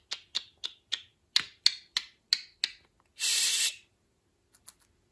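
Budgerigar making a run of about ten sharp clicks, three or four a second, then a short hissing 'shh' sound.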